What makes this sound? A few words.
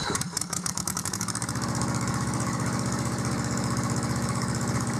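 diesel engine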